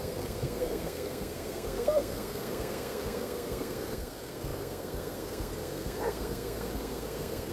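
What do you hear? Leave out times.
Mountain stream running over rocks.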